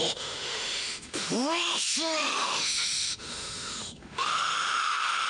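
Gollum's raspy, hissing voice in a film clip, heard in several short snatches of strained, croaking vocalising. About one and a half seconds in come two short cries that rise and fall in pitch.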